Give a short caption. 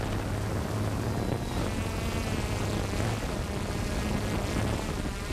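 3DR Solo quadcopter's electric motors and propellers buzzing steadily, heard up close from the GoPro mounted on the drone, with a low hum whose pitch steps up and down as it manoeuvres. Some wind noise is mixed in.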